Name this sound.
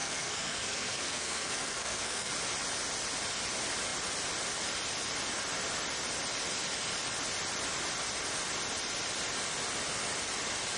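static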